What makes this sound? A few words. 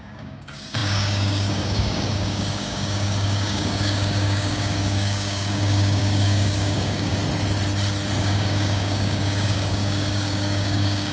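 plasma cutter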